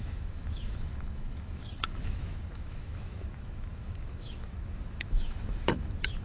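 A few sharp clicks and light taps of pliers on a hook and lure, working the hook out of a small bass's mouth, most of them in the second half, over a low steady background.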